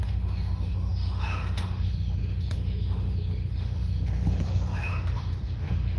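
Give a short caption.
Chickens clucking faintly now and then over a low steady hum.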